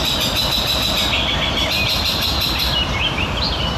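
Songbirds singing: a fast, even run of repeated high notes for about three seconds, then short chirps that bend up and down in pitch.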